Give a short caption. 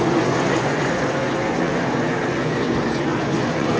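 Super Late Model stock cars' V8 engines running on the track, a steady loud drone whose pitch keeps rising and falling as the cars go by.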